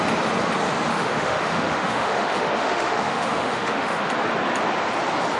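Steady, even rushing outdoor noise with no engine, horn or other distinct tone: wind and sea ambience.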